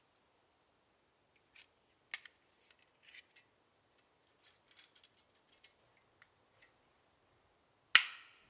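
Agawa Canyon Boreal21 folding bow saw being unfolded: a few light clicks and rattles, then one sharp, loud metallic snap with a brief ring near the end as the frame locks the blade taut. The first rasping strokes of the saw on wood start right after.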